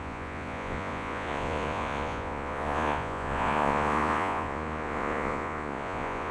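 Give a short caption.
Street traffic.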